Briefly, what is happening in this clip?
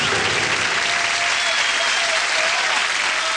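Studio audience applauding steadily, with a few cheers over the clapping.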